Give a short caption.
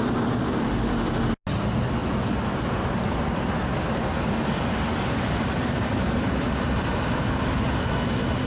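Street traffic and engines running steadily with a low drone, from road works with an asphalt paver and dump trucks.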